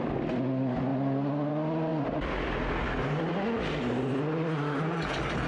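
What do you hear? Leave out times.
Rally cars running flat out on a gravel stage, one after another. Their engines climb in pitch and drop back over and over as the drivers change gear and lift for the bends, with loose gravel noise under the tyres.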